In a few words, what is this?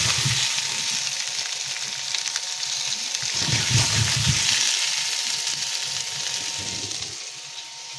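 frying food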